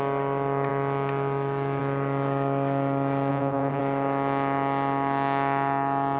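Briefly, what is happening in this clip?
The MXS-RH aerobatic monoplane's 370 hp engine and propeller drone at full power at one steady pitch while the plane hangs nose-up on its propeller.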